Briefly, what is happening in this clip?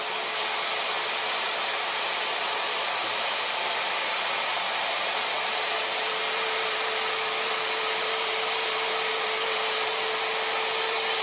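Table-mounted wood router running at full speed with a high whine while a pine board is fed past the bit, cutting along its edge.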